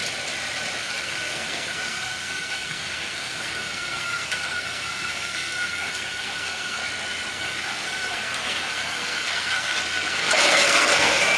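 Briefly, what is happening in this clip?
Battery-powered TrackMaster toy train motors whining steadily at one pitch as the engines run along plastic track.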